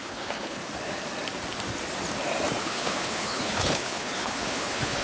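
Water running in a small irrigation canal: a steady rushing hiss that grows slightly louder, with a couple of faint knocks.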